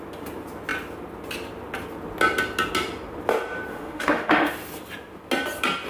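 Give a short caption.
Plastic spatula scraping and knocking against the inside of a Thermomix stainless-steel mixing bowl, giving a run of irregular clanks with a metallic ring.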